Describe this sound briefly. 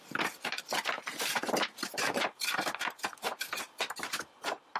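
Wooden boards clacking and knocking against one another and the bench as they are picked up and laid down, in quick, irregular strikes.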